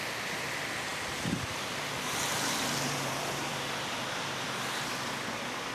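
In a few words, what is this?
road traffic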